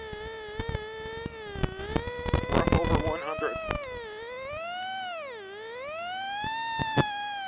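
Plymouth Neon rally car at speed on a rough snow stage: a high whine from the engine and drivetrain that rises and falls with the revs, dropping sharply about five and a half seconds in as the driver lifts and then climbing back. Short knocks and bangs from the rough surface come through in the first few seconds.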